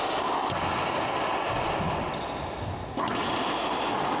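Racquetball rally: two sharp smacks of the hollow rubber ball off racquet and walls, about two and a half seconds apart with the second louder, each ringing on in the enclosed court's heavy echo.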